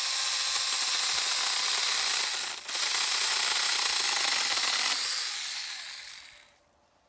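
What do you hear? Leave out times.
Small handheld electric mini chainsaw cutting through a branch.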